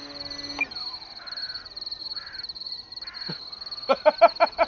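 Steady high insect trilling throughout. The model plane's motor hum winds down and stops under a second in. About four seconds in, a quick run of loud, harsh calls, typical of a crow cawing.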